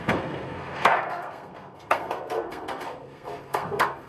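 Tape being peeled off a large sheet template and the sheet rustling and crackling as it is pulled apart and handled on a table: irregular sharp crackles, loudest about a second in and again near the end.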